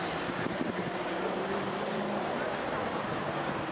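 Steady road traffic noise: a continuous wash of car engines and tyres, with faint low engine hums in it.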